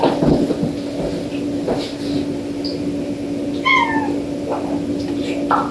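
A domestic cat meowing twice: a short call right at the start and another about three and a half seconds in, each falling slightly in pitch. A faint steady hum runs underneath.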